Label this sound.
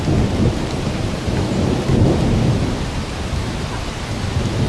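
rumbling noise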